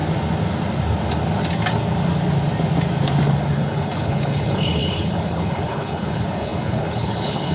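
Steady low background rumble, with a few faint clicks about one and a half seconds in and again a second and a half later.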